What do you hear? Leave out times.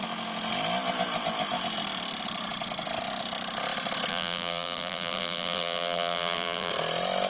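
Yamaha TY80 trials motorcycle's small two-stroke single-cylinder engine running as the bike is ridden slowly. The engine pitch rises and falls a little with the throttle.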